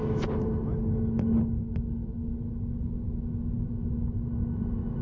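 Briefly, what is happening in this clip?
Boeing 737-800 jet engines at taxi power heard inside the cabin.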